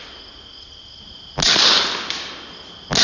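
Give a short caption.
Sharp cracks of a Pepperball VKS compressed-air launcher firing Grimburg JUL glass-breaker rounds and the rounds smashing into a storm window.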